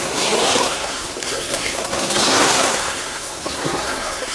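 Ocean surf washing up on the shore, swelling and fading about every two seconds.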